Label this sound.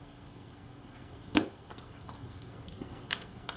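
hand tools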